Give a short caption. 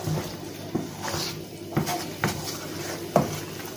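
Wooden spatula stirring mutton in a nonstick kadai, knocking and scraping against the pan at irregular intervals over the low sizzle of the meat frying in its own released oil. This is the late bhuna stage, when the oil has risen and the dish is nearly done.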